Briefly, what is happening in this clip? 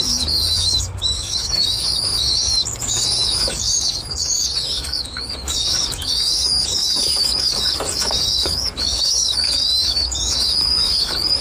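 A group of young racing pigeons (squeakers) at a metal seed trough: a continuous stream of rapid, high-pitched squeaking calls over low cooing, with scattered short clicks of beaks pecking seed against the trough and occasional wing flutters.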